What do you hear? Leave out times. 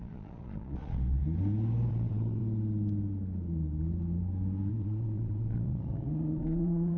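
Nissan 350Z's VQ35DE V6, breathing through Berk resonated test pipes in place of the catalytic converters, heard from inside the cabin while driving.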